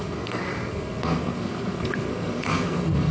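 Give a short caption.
Aari embroidery needle piercing silk cotton fabric stretched taut on an embroidery frame.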